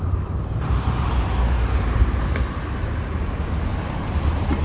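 A car's engine running as it drives slowly past at close range. It grows louder about a second in as the car comes near.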